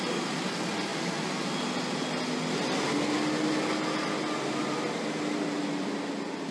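Fendt 309 Vario tractor's four-cylinder diesel engine running under load as it pulls away with a front-loader grab full of manure; its note rises about three seconds in, holds, then drops and fades as the tractor moves off.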